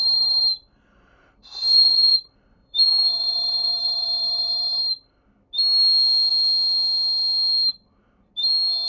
Sound effects > Objects / House appliances
WHSTMech-Blue Snowball Microphone, CU Dog Whistle Nicholas Judy TDC
A dog whistle.
Blue-brand, canine, dog, Blue-Snowball, whistle